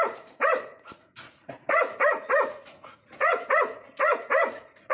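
Belgian Malinois barking repeatedly, about ten barks in quick runs of two or three.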